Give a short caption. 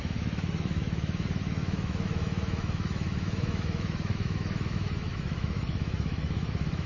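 Small motor scooter engines idling in street traffic.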